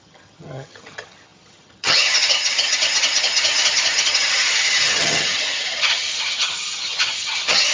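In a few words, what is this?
RC car motor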